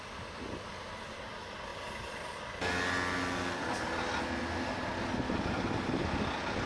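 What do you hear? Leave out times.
Big American semi trucks driving past, their diesel engines running steadily.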